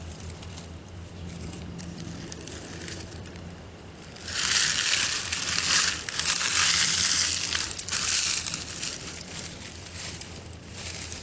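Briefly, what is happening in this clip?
Small campfire of dry twigs, grass and palm fronds crackling and snapping.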